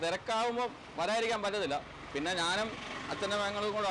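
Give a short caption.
Speech: a person talking in bursts, over a steady low hum.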